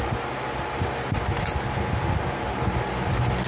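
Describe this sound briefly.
Steady hum of a fan, with a few sharp clicks and dull knocks as rubber bands are stretched and snapped around a phone. The bands clamp the newly glued LCD in place.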